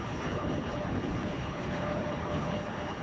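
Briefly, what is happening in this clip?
Jet noise from airliners climbing out after takeoff: a Boeing 777-200ER's engines fading with faint whining tones as it climbs away.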